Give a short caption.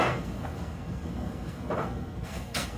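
A wooden room door and its latch being handled and shut: a handful of separate clicks and knocks.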